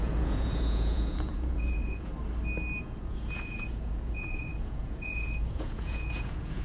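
Train door-closing warning: eight short high beeps, a little more than one a second, over the steady low rumble of the train standing at the platform. The sound cuts off suddenly near the end.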